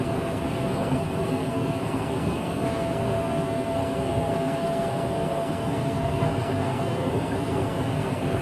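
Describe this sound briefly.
Kanazawa Seaside Line 2000 series rubber-tyred automated guideway train running.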